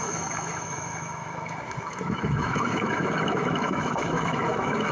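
Underwater bubbling from a scuba diver's exhaled breath: quiet at first, then from about two seconds in a louder, crackling, gurgling rumble of bubbles leaving the regulator.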